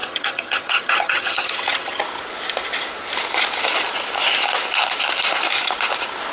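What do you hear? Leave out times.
A 15 cm square of origami paper being folded and creased by hand: quiet, irregular crinkling and rustling, with many small sharp clicks as the folds are pressed.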